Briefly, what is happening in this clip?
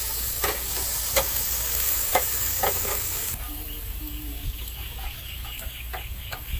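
Marinated, oiled eels sizzling on a charcoal grill, with sharp clicks of metal tongs against the grate.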